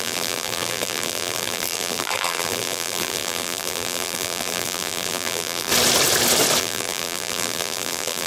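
Chicken and Brussels sprouts simmering in broth in an enamelled cast-iron pan, a steady bubbling sizzle. A brief clatter about two seconds in.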